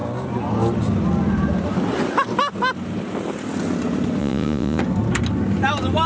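Turbocharged Honda Civic drag car's engine running at low revs as the car rolls slowly along. A couple of short voice calls come over it about two and a half seconds in.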